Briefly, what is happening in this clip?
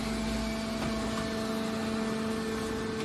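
Hydraulic power unit of a scrap steel baler running, a steady machine hum that holds one pitch.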